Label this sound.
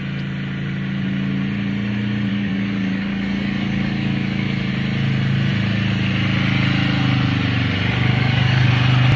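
engine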